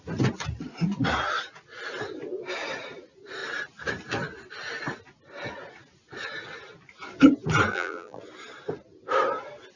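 A man breathing hard and fast from exertion during a stair workout, a noisy breath about every second. A few footfall thuds on the stairs, the loudest about seven seconds in.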